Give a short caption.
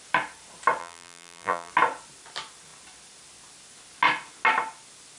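Handling sounds from wrapping paracord around a wooden axe handle: the cord is pulled through its loop and the handle is moved.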